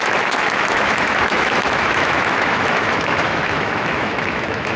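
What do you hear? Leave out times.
Large indoor arena crowd applauding.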